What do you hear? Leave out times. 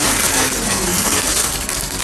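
Thin plastic packaging bags crinkling and rustling steadily as they are handled and turned over.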